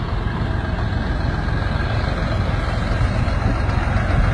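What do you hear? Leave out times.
A train running on its track.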